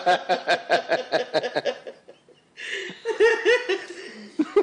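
Laughter in quick repeated pulses, stopping for a moment about two seconds in, then starting again twice.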